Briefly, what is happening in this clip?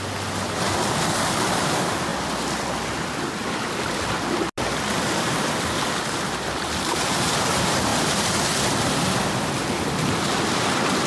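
Sea waves breaking and washing over shoreline rocks.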